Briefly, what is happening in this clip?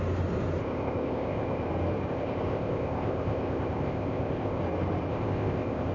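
Steady roar of engines and slipstream inside a KC-135 Stratotanker in flight, a constant low drone under rushing air.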